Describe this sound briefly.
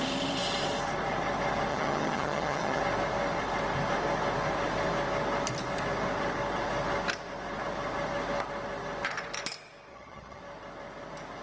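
Metal lathe machining a steel adapter.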